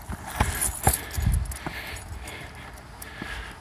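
Footsteps on the steel-grate walkway of a footbridge: a string of sharp, irregularly spaced metallic knocks as a hiker steps onto and along the grating.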